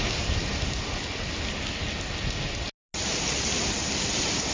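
Heavy rain falling as a steady hiss. It cuts out for an instant about three seconds in, then resumes.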